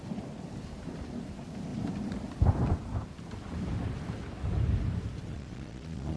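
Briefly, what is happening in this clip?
Thunderstorm.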